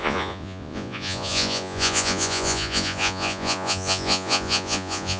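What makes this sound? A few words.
knife scraping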